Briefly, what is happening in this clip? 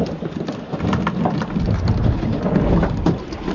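Wind buffeting the microphone over a low rumble on a small fishing boat, with irregular knocks and taps scattered throughout.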